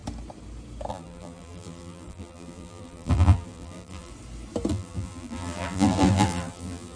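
Kitchen clatter: scattered knocks and clicks of utensils and cookware, busiest about three seconds in and again near the end, over a steady low hum.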